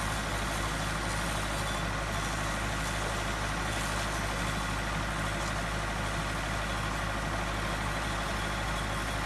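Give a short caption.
A steady, unchanging machine drone with a constant low hum, under an even hiss of water spraying from a high-pressure jet onto substation insulators.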